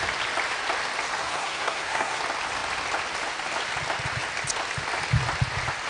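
Congregation applauding steadily, with a few low thumps near the end.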